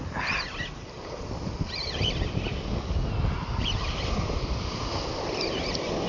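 Waves breaking and washing over a rocky shore, with wind buffeting the microphone. It gets a little louder about two seconds in.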